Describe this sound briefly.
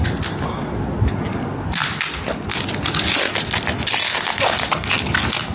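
Foil wrapper of a Pokémon trading card booster pack being torn open and crinkled by hand.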